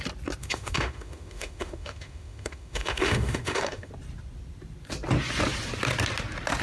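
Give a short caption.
Hard plastic clamshell VHS cases being handled and swapped.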